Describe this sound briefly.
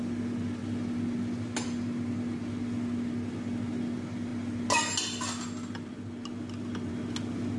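A metal spoon clinking now and then against a bowl as tomato-paste sauce is stirred.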